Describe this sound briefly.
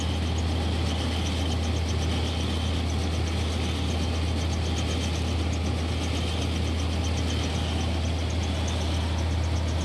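Small rice milling machine running steadily, a loud, even machine hum with a strong low drone.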